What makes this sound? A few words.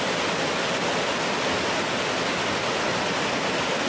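stream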